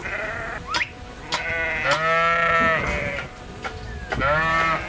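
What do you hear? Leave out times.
Sheep bleating: several calls.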